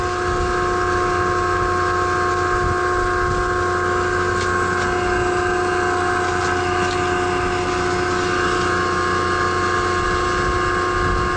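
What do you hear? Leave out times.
Machinery running steadily: a low drone with a constant whine over it, and a few knocks now and then.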